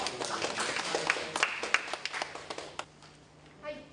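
A small group clapping hands in short, quick, uneven claps; the clapping dies away about three seconds in.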